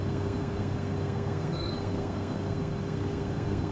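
Steady low hum and hiss of room tone, with no speech. A brief faint high beep sounds about two seconds in.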